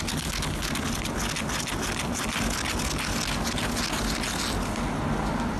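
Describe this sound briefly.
Natto being stirred vigorously in its polystyrene foam tray.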